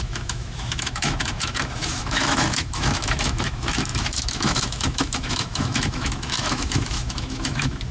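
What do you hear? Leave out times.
Brittle hard-plastic dashboard center panel of a Mitsubishi Lancer GLi clicking, creaking and rattling in quick irregular ticks as hands pry it loose by hand, with a few sharper snaps now and then.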